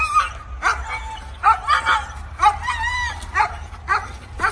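A dog giving a rapid string of short, high-pitched yips and whines, about two or three a second, with one longer drawn-out whine about three seconds in.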